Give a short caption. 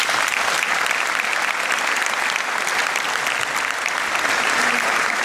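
Audience applauding.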